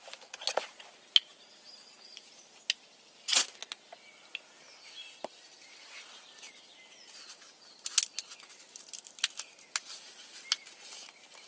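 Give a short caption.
Dry kindling sticks and wood shavings crackling and snapping as they are handled and packed into a campfire lay. There are a few sharp cracks early on.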